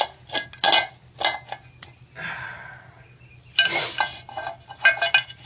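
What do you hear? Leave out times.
Metal parts of a Kawasaki Ninja 250R magneto clinking and tapping against the stator and its aluminium cover as they are handled.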